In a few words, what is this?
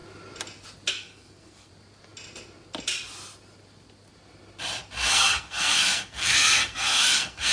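sanding block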